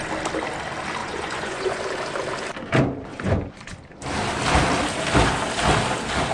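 Tap water pouring and splashing into a plastic basin holding frogs. A few heavy knocks and splashes come about three seconds in, more running water follows, and the sound falls away near the end with a few small knocks.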